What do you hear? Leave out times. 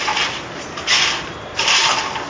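Metal spoon scraping around a steel bowl, tossing popcorn to coat it with chilli oil.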